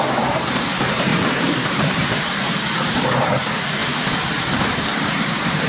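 Pressure washer spraying a fine jet of water onto boat carpet and vinyl seats: a steady, loud hiss that cuts off suddenly near the end.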